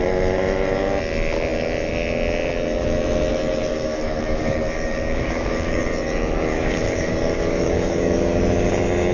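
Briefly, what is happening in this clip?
Yamaha RX-King's two-stroke single-cylinder engine running under way, its pitch climbing slowly as the bike gathers speed.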